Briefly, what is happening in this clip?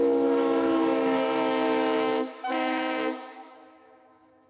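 Multi-chime locomotive air horn sounding a chord in three blasts.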